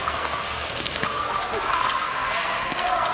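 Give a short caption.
Sharp pops of pickleball paddles striking plastic balls, many scattered irregularly through, with players' voices talking underneath.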